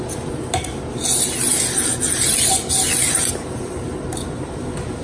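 Steel kitchen knife blade scraping across a whetstone on a guided sharpener: two hissing strokes between about one and three seconds in, with a light click of the guide before and after.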